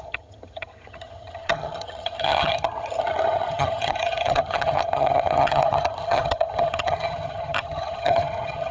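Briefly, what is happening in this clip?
Bicycle riding over a bumpy grass and dirt track: tyres rolling and the bike rattling over bumps, with wind noise.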